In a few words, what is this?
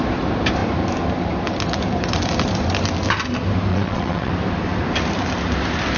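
vehicle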